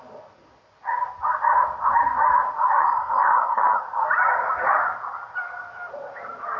Soundscapes > Urban
a flock of feral dogs howling. recorded on a shitphone so a lot of noise cancellation and eqing added, segments with people yelling outside for no reason and me creating noise by moving the smartphone against crap removed, + a bit of reverb. recommended to season with even more reverb for taste
night, dogs, field-recording, ambience